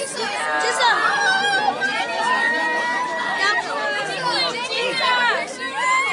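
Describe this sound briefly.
A crowd of fans talking and calling out all at once.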